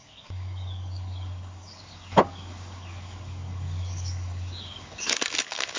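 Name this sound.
popcorn popping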